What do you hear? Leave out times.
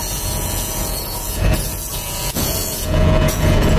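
Bench grinder's abrasive disc grinding steel fork tines held in a jig, a steady hissing grind with a faint motor hum under it. It swells louder in stretches as the fork is pressed harder.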